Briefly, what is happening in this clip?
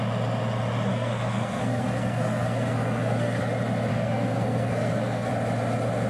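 Gleaner R60 combine's diesel engine running steadily with a constant low hum.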